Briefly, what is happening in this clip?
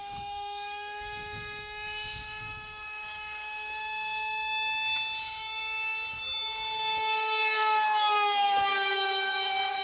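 Radio-controlled model MiG jet's motor whining in flight, one steady high tone with overtones.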